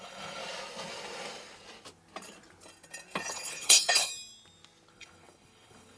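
Metal scraping and clinking at the mouth of a brick wood-fired oven as the oven's metal cover and a cast-iron Dutch oven are handled. A rasping scrape comes first, then two sharp ringing clinks about three and a half and four seconds in.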